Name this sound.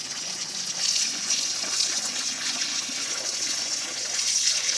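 hose spray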